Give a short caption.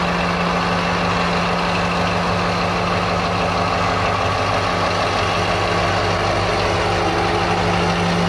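LDH diesel-hydraulic shunting locomotive's engine running under load as it hauls a rake of tank wagons.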